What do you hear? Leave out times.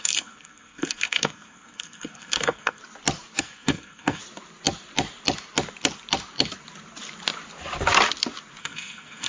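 The last strokes of a saw cutting wood.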